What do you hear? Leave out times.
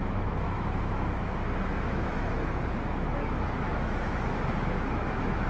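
Steady street traffic noise from cars passing on the road.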